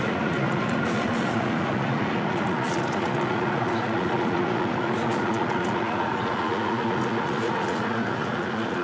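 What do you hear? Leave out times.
Belt-driven screw oil expeller running under load, pressing oil: a loud, steady machine hum with several constant tones that does not change.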